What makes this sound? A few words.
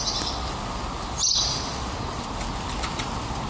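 bird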